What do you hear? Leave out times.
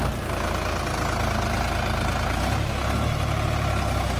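Sonalika DI 47 RX tractor's diesel engine running steadily under load, driving a rotavator that tills the soil.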